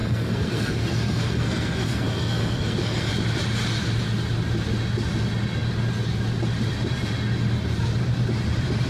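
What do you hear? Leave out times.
Freight train of covered hopper cars rolling past steadily: a continuous low rumble of steel wheels on rail with occasional sharp clicks.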